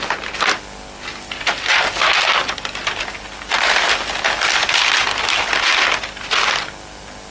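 Paper rustling and crinkling in several short spells as wrapped food and a sheet of paper are handled and packed into a wicker basket.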